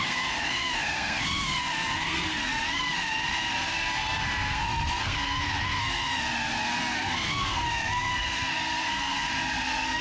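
Cinelog35 FPV cinewhoop drone's brushless motors and ducted propellers whining steadily, the pitch rising and falling repeatedly as the throttle changes in flight.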